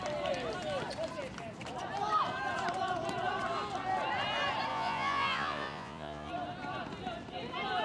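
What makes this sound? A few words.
crowd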